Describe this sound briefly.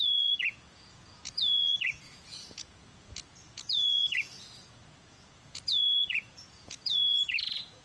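Recorded lure call of an ashy tailorbird (prenjak kepala merah). A sharp 'tirr' note repeats over and over, each one dropping steeply in pitch.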